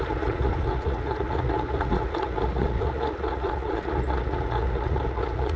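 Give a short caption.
Riding noise from a scooter in motion: a continuous rush of wind and road rumble with a steady high-pitched hum running through it.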